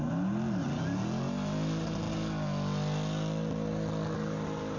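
Ford Crown Victoria police car's V8 doing a burnout. It is blipped up and down, then held at high revs with the rear tyres spinning from about one and a half seconds in.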